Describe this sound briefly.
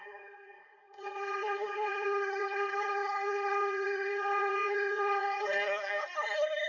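A shofar sounded in three long, sustained blasts.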